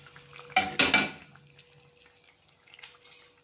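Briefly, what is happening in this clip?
A tempering of onions and curry leaves fried in hot oil sizzles as it is poured into a clay pot of chicken curry.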